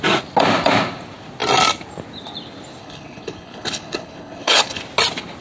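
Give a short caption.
Bricklaying: a steel trowel scraping and slapping mortar on a board and on red bricks, and bricks being set and tapped down. It makes a series of sharp, irregular clicks and knocks, some in quick pairs.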